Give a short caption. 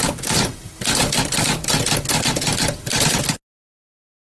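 Typewriter keys typing in a quick run of keystrokes.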